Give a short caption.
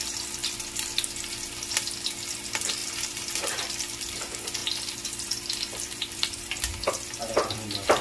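Chopped garlic sizzling and crackling in hot cooking oil in a pot.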